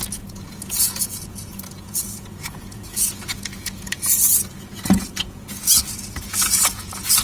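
Hands handling a small plastic robot dog's legs and wires: short scrapes, rustles and light clicks, with one sharper knock about four and a half seconds in. The sound cuts off abruptly just before the end.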